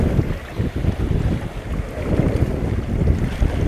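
Wind blowing across the microphone, an uneven low rumble that rises and falls in gusts.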